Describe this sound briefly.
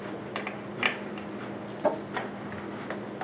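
Metal paint-can opener levered around the rim of a gallon paint can's lid: irregular sharp metal clicks and taps.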